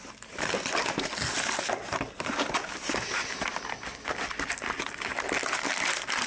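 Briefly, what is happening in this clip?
Trading-card packs' wrappers crinkling and rustling in bursts with many small crackles as packs are handled and stacked.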